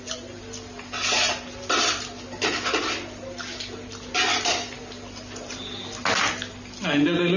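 Eating sounds of biryani being eaten by hand: scattered chewing and mouth noises with a couple of sharp clinks of crockery, over a steady low hum. A man starts speaking near the end.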